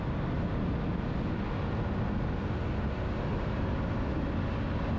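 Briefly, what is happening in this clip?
A motorbike riding along: steady wind noise buffeting the camera microphone, with the engine running underneath.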